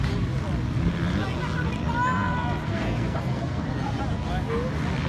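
Many motocross bike engines revving together as the pack rides off from the start, with people talking close by.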